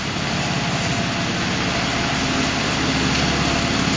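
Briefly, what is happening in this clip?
Alexander Dennis Enviro400 MMC double-decker bus engine idling steadily at a stop.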